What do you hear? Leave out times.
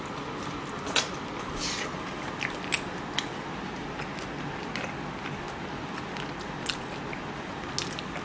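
Chewing and biting on fried and sauce-coated chicken, with scattered crisp crunches and wet mouth clicks over steady room noise.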